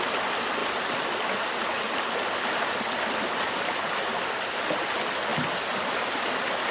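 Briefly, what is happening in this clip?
Steady rush of running stream water.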